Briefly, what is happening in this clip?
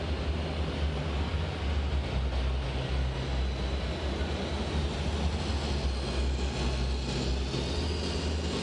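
Steady low diesel-engine rumble from a scale RC truck's engine sound module, over the hall's background din.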